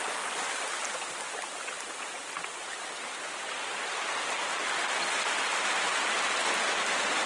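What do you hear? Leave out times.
Sea waves breaking against shoreline rocks and washing up over wet sand.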